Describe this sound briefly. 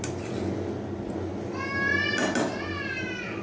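A metal spatula clacking and scraping against a steel kadhai as cooked rice is stirred, a few sharp knocks standing out, over a steady low hum.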